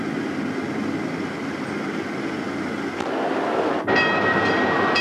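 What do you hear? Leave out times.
Chicago & North Western commuter train rumbling along an elevated viaduct.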